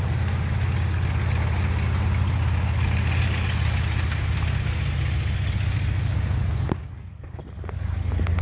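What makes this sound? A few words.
vehicle engine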